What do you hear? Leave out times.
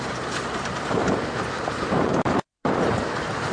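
Open safari vehicle driving along a rough dirt track: a steady engine and road rumble with scattered knocks and rattles from the bodywork.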